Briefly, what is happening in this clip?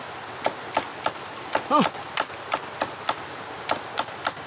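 Machete chopping and shaving a bamboo stalk to a point against a log.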